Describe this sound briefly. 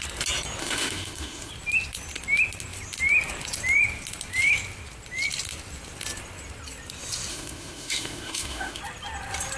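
Eggshells being cracked and peeled by hand over a metal bowl.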